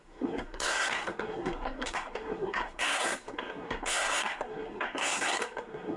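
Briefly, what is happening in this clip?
Small ratcheting spanner clicking in repeated short runs as it winds the threaded steel bar of a bench-dog stop, moving the wooden stop block along a wooden bench top.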